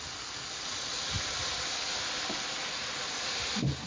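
Water hitting a hot electric skillet of clams, tomatoes and scallions in olive oil, with a steady hiss and sizzle of steam. A brief thump comes near the end.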